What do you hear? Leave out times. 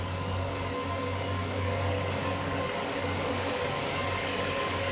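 Shu*Kura diesel railcars (KiHa 48-based) pulling out and rolling past, their diesel engines running under load with a steady drone.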